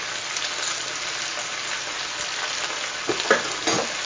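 Onion, capsicum and green chili in a sauce sizzling steadily in a frying pan, with a few short clicks about three and a half seconds in.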